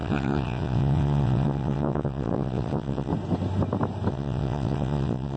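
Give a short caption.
Tuk-tuk's small engine running as the three-wheeler drives along, a steady low hum with knocks and rattles from the open cab.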